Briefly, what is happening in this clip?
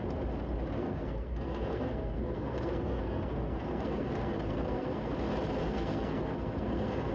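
Heavy rain pouring down in a steady rush, heard from indoors through a window.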